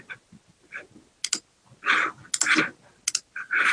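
A few faint, sharp computer mouse clicks, some in quick pairs, over near silence.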